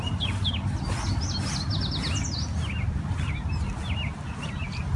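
Songbirds chirping: many short, high calls scattered throughout, with a quick run of rapid notes about two seconds in, over a low steady rumble.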